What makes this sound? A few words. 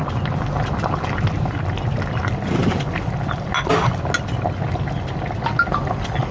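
rooster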